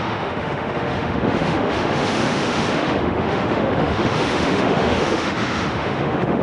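Wind rushing over the microphone of a skier on a downhill run: a loud, steady rushing noise that swells and eases every few seconds.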